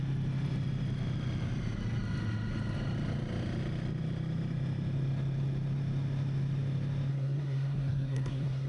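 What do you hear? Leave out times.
Motorcycle engine running steadily while riding a dirt road.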